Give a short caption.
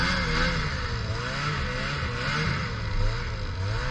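Ski-Doo Summit 600R E-TEC snowmobile's two-stroke engine running under changing throttle, its pitch rising and falling.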